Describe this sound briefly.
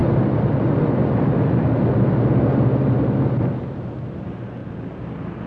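Piston engines of a Lockheed Super Constellation airliner droning steadily on final approach with full flaps set.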